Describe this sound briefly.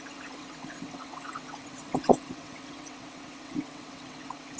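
Wet eating sounds of lansones being peeled by hand and chewed: a scatter of short smacks and clicks.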